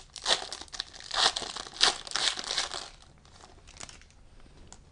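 Foil trading-card pack wrapper crinkling in bursts as it is torn open and peeled back, followed by a few faint clicks after about three seconds.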